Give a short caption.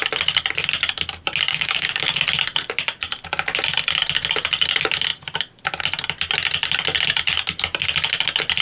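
Continuous typing on a Mont Cervin mechanical keyboard fitted with Cherry Wyse Black linear switches on a carbon-fibre plate and Key Kobo keycaps: a dense run of keystroke clacks, pausing briefly a few times.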